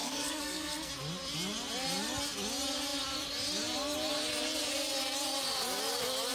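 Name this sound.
RC car engine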